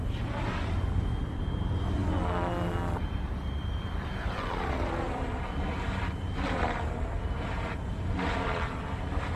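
FlyWing FW450 V2 electric RC helicopter in flight: the buzz of its spinning rotor blades with a steady high whine. The sound sweeps up and down in pitch as the helicopter passes back and forth.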